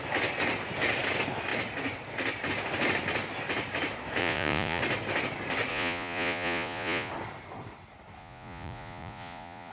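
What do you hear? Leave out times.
WAP7 electric locomotive hauling a Rajdhani Express at about 130 km/h, sounding a long two-tone horn as it approaches. The horn's pitch drops as the locomotive passes.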